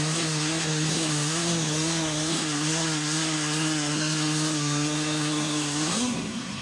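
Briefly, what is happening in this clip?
Super stock pulling tractor's turbocharged engine under full throttle, hauling the sled down the track with a high whine above its note.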